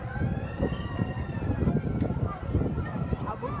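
Amusement park ride car running with a steady low rumble. Over it, in the first couple of seconds, comes a long wail that rises and then falls.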